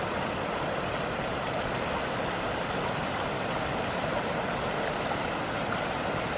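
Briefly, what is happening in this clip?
Shallow mountain stream running over rock ledges and small cascades: a steady, even rush of water.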